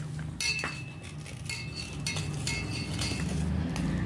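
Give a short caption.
Knife blade scraping the soaked outer layer off a piece of white clay, in short scrapes with sharp clicks of the blade. A steady low hum runs underneath.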